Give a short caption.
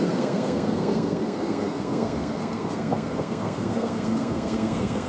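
Freight train of sliding-wall box wagons and steel-coil flat wagons rolling past close by: a loud, steady rumble of wheels on the rails.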